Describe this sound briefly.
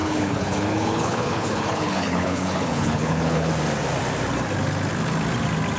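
Nissan Patrol 4x4's engine revving under load while climbing a steep loose dirt slope, its pitch rising and falling repeatedly with the throttle.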